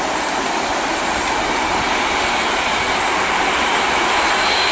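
Class 66 diesel-electric freight locomotive approaching from a distance: a steady sound growing gradually louder as the train draws nearer.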